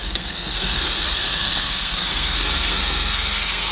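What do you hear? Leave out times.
Cordless drill running, enlarging pilot holes so wires can pass through.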